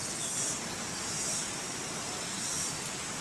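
Insects chirping outdoors in a steady pulsing rhythm, with a high trill that swells about once a second over a faint steady hiss.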